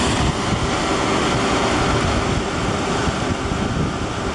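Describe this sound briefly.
Southern Class 377 electric multiple unit pulling into the platform.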